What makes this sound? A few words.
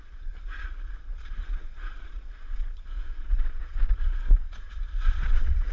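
footsteps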